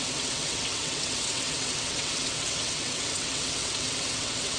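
Shredded chicken, jalapeños and onions frying in hot vegetable oil in a pan: a steady sizzle with a few faint crackles.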